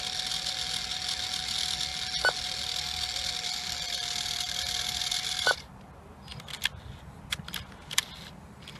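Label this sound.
cassette player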